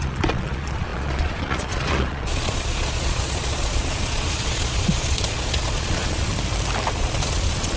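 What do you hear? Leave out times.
Chicken grilling in a wire grill basket over a charcoal fire, with an even sizzle and scattered crackles and pops from the coals. A steady low hum runs underneath.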